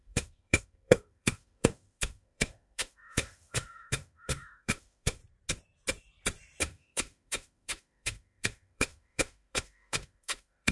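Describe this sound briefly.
Pestle pounding roasted urad dal and sesame seeds in a black stone mortar (rolu).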